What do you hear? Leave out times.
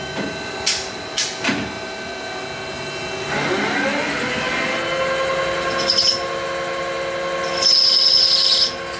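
CNC lathe cutting bronze bar stock on a G71 roughing cycle.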